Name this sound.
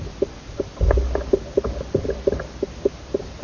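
kayak hull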